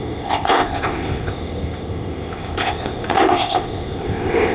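Two sharp knocks about three seconds apart as a TV circuit board and tools are handled on a workbench, with a soft rustle near the end over a faint low hum.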